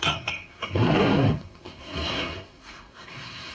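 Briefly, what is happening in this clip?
Small glass jar being opened, its lid twisted off and set down on the table.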